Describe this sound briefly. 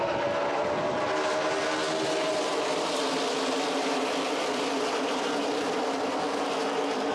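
A pack of NASCAR Xfinity Series stock cars' V8 engines running at racing speed.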